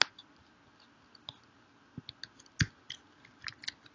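Computer keyboard typing and clicks: scattered, irregular key presses that bunch into a quick run of keystrokes near the end.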